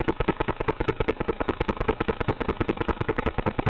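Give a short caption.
Audio from an FPV quadcopter's onboard camera microphone: a loud, rapid pulsing buzz of regular clicks while the drone sits on the ground.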